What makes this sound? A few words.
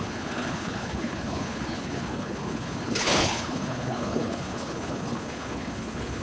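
room noise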